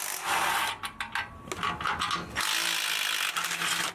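Socket ratchet working bolts loose: a run of fast ratcheting at the start, a scatter of short clicks, then a second long run that stops abruptly just before the end.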